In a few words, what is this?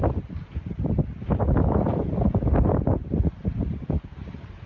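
wind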